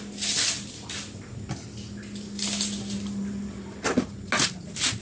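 Hands squeezing and scooping moist grated coconut in a stainless steel bowl: soft rustling squishes, with two sharp knocks a little past four seconds in, the loudest sounds.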